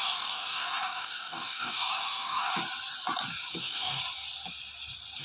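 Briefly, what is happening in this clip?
Marinated beef chops and onions sizzling as they fry in oil in a pan, with a spatula scraping and knocking against the pan as they are stirred.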